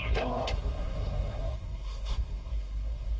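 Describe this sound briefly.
Bennett V351 12-volt trim tab hydraulic power unit.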